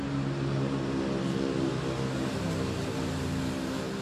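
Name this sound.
engine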